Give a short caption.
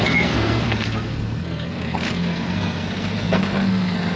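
Fiat Panda 4x4 engine running on an off-road trail.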